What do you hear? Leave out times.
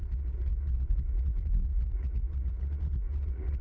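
Wind buffeting the microphone of a handlebar-mounted camera on a road bike moving at speed, mixed with tyre noise on asphalt: a loud, steady low rumble.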